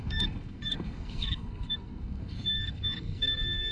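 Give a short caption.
Garrett handheld pinpointer beeping as it is pushed through a pile of dug sand: short intermittent beeps.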